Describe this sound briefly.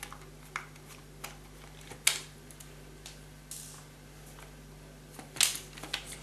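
Small screwdriver working the screws out of a dishwasher wash pump's plastic motor housing: a run of small clicks and ticks of metal on plastic.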